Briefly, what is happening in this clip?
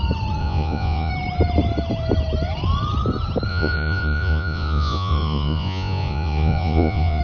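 A recorded wail siren playing inside a moving car. Each cycle rises quickly, holds its top note briefly.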